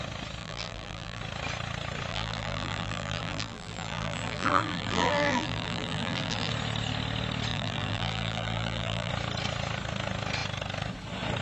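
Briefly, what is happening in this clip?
Tractor engine running steadily with a low rumble.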